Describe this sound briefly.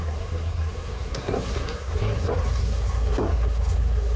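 Goat trotters and masala sizzling as they fry in oil in an open pressure cooker on a high gas flame, stirred with a ladle that scrapes and knocks against the pot several times.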